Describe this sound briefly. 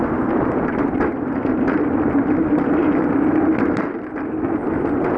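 A bicycle rolling along a road, heard from a camera mounted on the bike.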